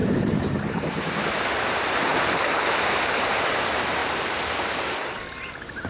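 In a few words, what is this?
waterfall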